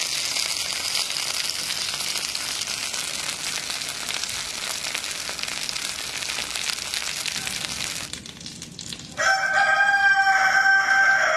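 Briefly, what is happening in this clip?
Red pepper sizzling as it roasts on a hot stone slab over a wood fire, a steady hiss that breaks off briefly a few times.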